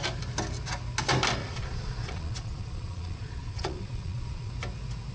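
Light clicks and taps of a gate-operator circuit board and its mounting screws being handled as the board is seated on its standoffs in the metal enclosure, with a sharper click just under one and a half seconds in and only occasional ticks after. A steady low hum runs underneath.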